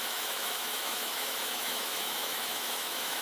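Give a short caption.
Storch STOL aircraft in flight, its engine and propeller running steadily under a loud, even rush of wind on a camera mounted outside on the wing strut, with only a faint steady hum showing through.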